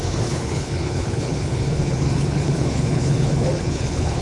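Traffic of motor scooters, cars and a truck crawling close by: a steady, loud, low engine rumble.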